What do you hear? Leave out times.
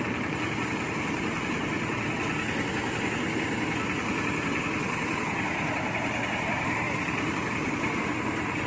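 Mobile rice thresher running steadily as rice stalks are fed into it, a continuous engine drone with a fast even pulse.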